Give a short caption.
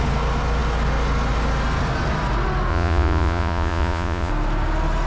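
Universal U650 tractor's four-cylinder diesel engine running steadily under load, heard from inside the cab, with the steady whine of the PTO-driven Zmaj Zemun 223 corn picker harvesting corn.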